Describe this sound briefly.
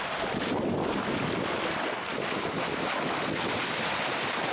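Wind buffeting the microphone and water rushing and splashing along the hull of a boat moving across the open sea, as a loud, uneven hiss.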